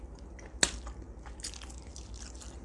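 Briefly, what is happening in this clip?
A person eating roast duck, biting meat off a piece on the bone and chewing it, with many short clicks.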